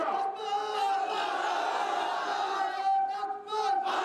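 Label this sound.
crowd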